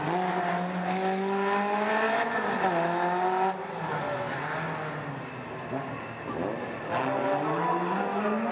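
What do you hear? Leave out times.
Alpine rally car's engine revving hard and dropping back again and again as it accelerates and brakes between slalom gates.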